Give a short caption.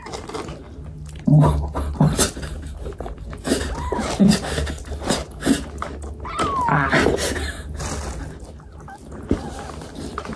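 Young kittens eating wet food from bowls: scattered wet smacking and chewing clicks.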